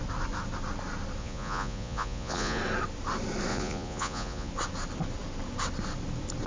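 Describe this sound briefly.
Fineliner pen drawing on paper: faint, short strokes of the tip across the sheet, coming in quick runs with brief pauses between them.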